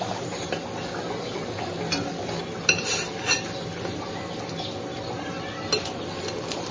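A few light clinks of a metal slotted spoon and spatula against the wok and a ceramic plate as fried samosas are lifted out of the oil and set down. The clinks come about three seconds in and again near six seconds, over a low, steady background.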